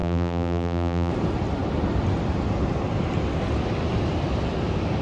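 Steady rushing of shallow surf washing over the sand, with wind noise on the microphone.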